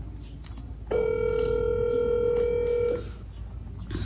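A phone's outgoing-call ringing tone through its loudspeaker: one steady beep lasting about two seconds, starting about a second in. The other end has not yet answered.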